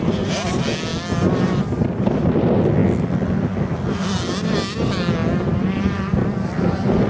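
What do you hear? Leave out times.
Motocross bike engines revving hard, their pitch rising and falling again and again as the bikes accelerate and shift through the gears.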